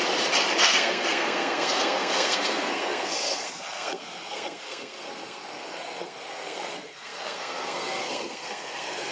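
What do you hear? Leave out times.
Airbus A380's four jet engines running at taxi power as the airliner taxis past.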